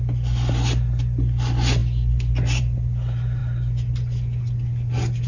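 Metal putty knife scraping pink spackle across a painted wall in short strokes, smoothing filler over a patched hole, with a steady low hum underneath.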